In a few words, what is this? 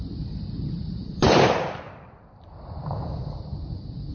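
revolver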